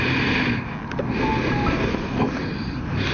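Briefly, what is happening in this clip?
Kymco Xciting 500 maxi-scooter engine running under way, its hum swelling and easing a few times, over a steady rush of wind noise.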